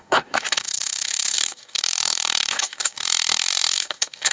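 A snap-off knife blade held flat as a scraper, scraping excess cured gelcoat from a small repair in a fibreglass yacht's cabin side. About three long strokes of a second or so each, then quicker short strokes near the end.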